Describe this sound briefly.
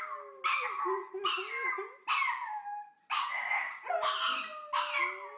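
A pug howling along with a person.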